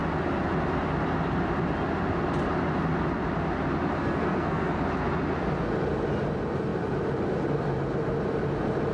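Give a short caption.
Steady cabin noise inside a Boeing 717 airliner in flight: the rush of air and the drone of its rear-mounted Rolls-Royce BR715 turbofans, with a low steady hum underneath.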